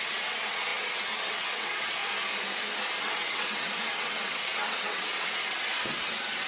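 Wet-blasting (vapor honing) cabinet running: the blast gun's compressed-air jet of glass-bead and aluminium-oxide slurry hisses steadily and loudly against a machined aluminium part, over a faint steady low hum.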